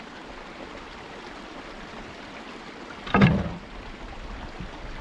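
Small stream running steadily beneath the waterwheel stand, with one loud knock about three and a half seconds in, heard as the wooden wheel is handled on its wooden frame.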